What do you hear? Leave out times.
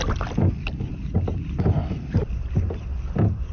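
Small waves lapping and slapping against a kayak hull in irregular splashes, with wind rumbling on the microphone.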